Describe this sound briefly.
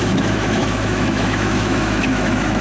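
Case 1845C skid steer loader's diesel engine running steadily under working load, its pitch shifting as the machine drives and digs with the bucket.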